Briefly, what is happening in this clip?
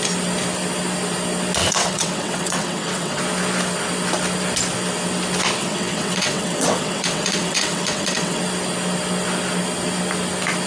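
Irregular clicks and knocks of computer hardware being handled and fitted: plastic connectors, a graphics card and the metal case.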